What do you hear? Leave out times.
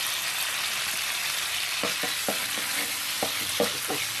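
Minced garlic and oyster sauce frying in oil in a metal wok, a steady sizzle, with a metal spatula scraping and clacking against the pan in short runs of knocks.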